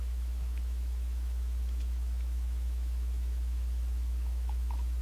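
Steady low electrical hum with an even hiss, unchanging throughout, with a few faint small ticks over it.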